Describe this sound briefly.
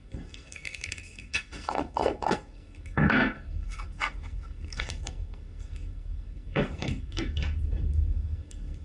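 Plastic packaging being handled: the seal strip is torn off a pear-shaped plastic cream jar, and the jar is twisted open, giving sharp plastic clicks and scratchy tearing.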